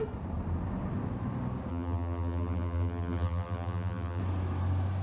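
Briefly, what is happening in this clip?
Chicago 'L' rapid-transit train running over the steel elevated Loop structure.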